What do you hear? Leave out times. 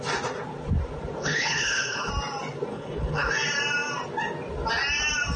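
Cat meowing.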